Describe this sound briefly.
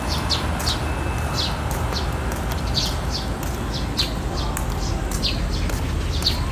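Small birds chirping: many short, high, falling chirps at irregular intervals, over a low steady rumble.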